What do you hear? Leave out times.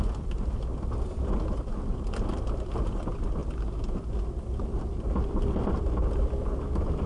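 2001 Jeep Wrangler TJ driving, heard from inside the cabin: a steady low rumble of engine and tyres with scattered knocks and rattles. The Jeep moves from paved road onto a snowy dirt trail.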